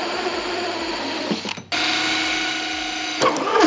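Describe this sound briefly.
Cordless DeWalt right-angle drill turning a 3-inch hole saw into a plastic fuel tank, its motor whining and wavering in pitch as the teeth bite. A short burst comes first.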